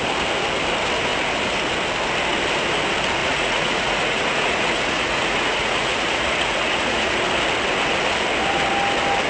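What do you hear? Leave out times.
Hornby OO gauge model HST train running along the layout track, heard within the steady hubbub of a busy exhibition hall.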